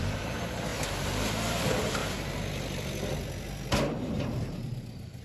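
Diesel engine of a Mitsubishi Fuso dump truck running with its bed tipped up to unload, a steady hum under a rushing noise. A single sharp knock comes about three and a half seconds in, and the sound fades near the end.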